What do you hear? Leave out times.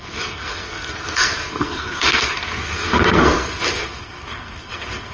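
Thin steel protractor parts clinking and scraping against each other as they are handled and worked apart.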